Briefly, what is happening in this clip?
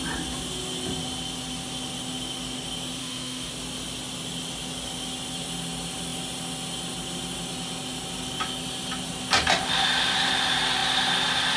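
Mazak Quick Turn Nexus CNC turning center running under power: a steady hum.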